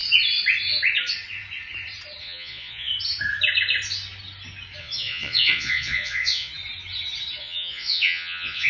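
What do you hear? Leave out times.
Birds chirping and trilling, with many quick, high calls overlapping throughout.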